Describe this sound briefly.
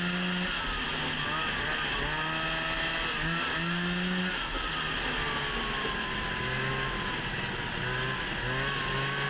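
1971 Ski-Doo TNT 640 snowmobile's two-stroke twin engine running under way, its pitch climbing, holding and dropping again and again as the throttle is worked, over a steady rush of wind and track noise.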